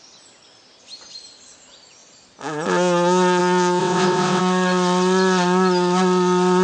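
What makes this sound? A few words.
bark horn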